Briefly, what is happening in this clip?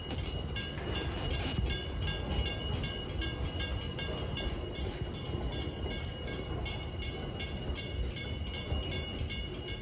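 Freight train's container wagons rumbling steadily past a level crossing, with the crossing's warning bell ringing at a quick, even beat.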